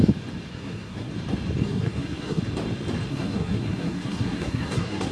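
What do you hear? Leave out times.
Long freight train of double-deck car-carrier wagons rolling past as it pulls away after a stop, its wheels knocking over the rail joints.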